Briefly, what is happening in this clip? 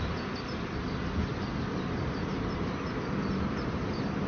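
Diesel freight train running by.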